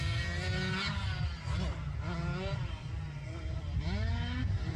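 Small 50cc two-stroke mini motocross bikes (Cobra 50) revving on the track, several engines at once, their pitch repeatedly rising and falling as they accelerate and back off. There are sharp rising revs about two seconds in and again near the end, over a heavy low rumble.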